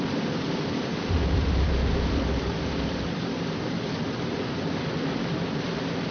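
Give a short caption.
Steady rushing ambience of wind and engine hum.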